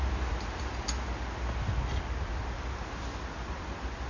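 Metal skewer hooks giving a few faint clinks against the hanging ring on top of a Big Green Egg kamado as the skewers are hung in, within the first second or so, over a steady low background rumble.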